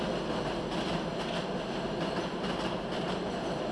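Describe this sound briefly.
Elevated subway train running on the steel el structure overhead, heard from inside a vehicle's cab.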